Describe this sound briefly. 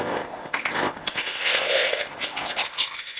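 Hand-made chainmail of small metal wire rings rattling and clinking as it is pulled out of a tin can and handled.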